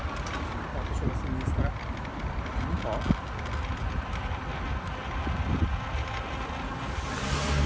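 Low wind rumble on the microphone and road noise from riding an electric bike-share bike along an asphalt cycle path, with scattered light clicks and a louder hiss of wind near the end.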